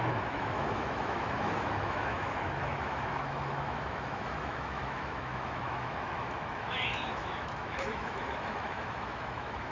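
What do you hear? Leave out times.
Steady freeway traffic noise, a continuous wash of passing cars and trucks with a low hum underneath.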